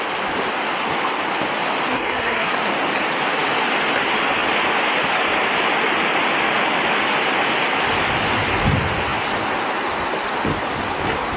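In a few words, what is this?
waterfall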